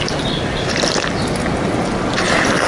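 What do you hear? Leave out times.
Eating sounds at the table: chopsticks clicking against bowls.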